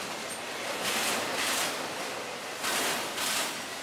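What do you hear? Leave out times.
Freight cars rolling past, their wheels clicking over a rail joint in a steady clickety-clack.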